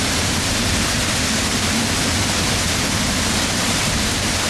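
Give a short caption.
Falling Springs Falls waterfall: water pouring onto rocks in a steady loud rush of noise, heard from beneath the falls in the spray.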